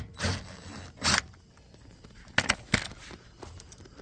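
A handful of short scrapes and clicks from handling work under a travel trailer: the loosened underbelly skin being pulled down by hand, with a quieter stretch about two seconds in.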